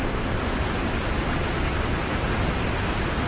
Soundscapes > Urban
250811 05h04 Albi Passerelle du pont (behind an arch) - NT5-o
Subject : Date YMD : 2025 August 11 Early morning : Location : Albi 81000 Tarn Occitanie France. NT5 with a omni capsule (NT5-o). Weather : 24°c ish 60% humidity clear sky, little to no wind (said 10km/h, most locations I was was shielded) Processing : Trimmed and normalised in Audacity.
2025, 81000, Albi, August, bridge, City, Early-morning, France, FR-AV2, Mono, Night, NT5-o, NT5o, Occitanie, Omni, Rode, Single-mic-mono, Tarn, Tascam, water